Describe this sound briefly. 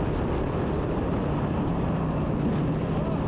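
Kawasaki KFX450R quad's single-cylinder four-stroke engine running under way. Its note holds steady.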